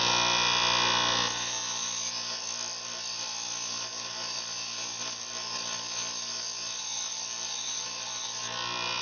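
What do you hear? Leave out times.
Bench grinder running while a soft-steel threading-tool blank is ground freehand on its coarse wheel: a steady motor whine under a hissing grind.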